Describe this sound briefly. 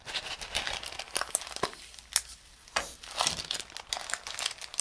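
Foam-bead slime squished and kneaded by hand with soft crackles.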